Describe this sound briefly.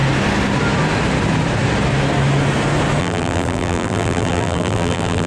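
Steady loud background noise with a low hum underneath, and a few faint short high tones now and then.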